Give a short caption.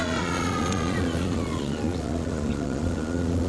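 Electric motor and propeller of an E-Flite P-51D Mustang 1.2 m foam RC warbird whining as it flies past.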